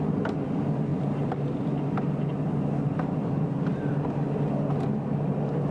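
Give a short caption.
Train running slowly along the line, heard from an open carriage: a steady engine drone with scattered sharp clicks from the wheels on the track.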